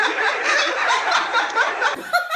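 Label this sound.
laughter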